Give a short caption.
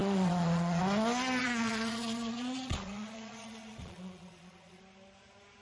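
Rally car on a gravel stage approaching at full throttle, its engine revving up and dropping back with each gear change.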